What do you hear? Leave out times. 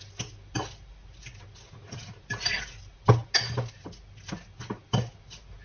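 Metal fork clinking and scraping against a glass bowl as cooked purple sweet potato is mashed, in irregular taps with a few sharper strikes.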